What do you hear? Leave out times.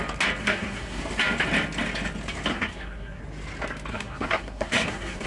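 Metal grill tongs moving glowing charcoal into the charcoal baskets of a kettle grill: irregular clinks, scrapes and crunches of coals knocking against the metal.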